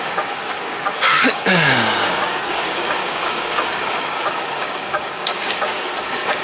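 Inside the cab of a 530 hp DAF XF 106 tractor unit, the engine idles steadily. About a second in there is a short, loud burst of air hiss, followed by a pitched sound sliding downward for about half a second. A few sharp clicks come near the end.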